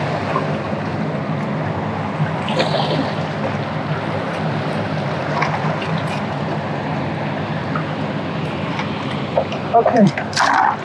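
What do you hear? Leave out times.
River water running steadily past a rocky bank.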